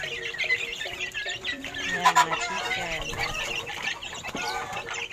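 Several backyard chickens clucking, with short overlapping calls throughout.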